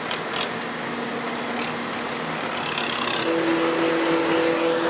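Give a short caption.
Claas Jaguar 850 forage harvester running steadily as it chops crop, growing louder as it comes closer.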